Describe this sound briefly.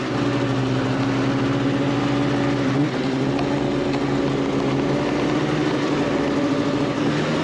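2019 Polaris RMK 600 snowmobile's two-stroke twin engine running under throttle while riding through snow. It holds a steady pitch for long stretches.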